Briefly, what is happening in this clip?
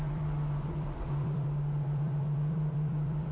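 2015 Porsche 911 Carrera 4S's naturally aspirated 3.8-litre flat-six heard from inside the cabin.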